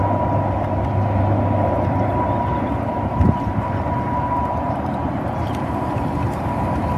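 Large brushed can motor (850–900 size, taken from an electric saw) of a scratch-built RC cruiser model, running on a 2-cell LiPo pack with a steady whine as the boat moves across the water.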